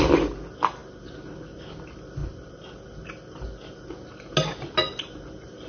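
Cutlery clinking and scraping against dishes during a meal: a clatter at the start, a sharp click about a second in, and a quick run of clinks near the end.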